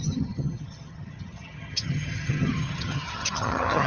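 Sounds of a bicycle being ridden: a couple of sharp clicks and rattles, with a rush of noise building near the end.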